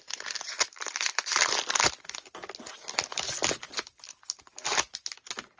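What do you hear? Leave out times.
Foil trading-card pack wrapper crinkling and tearing as it is ripped open by hand.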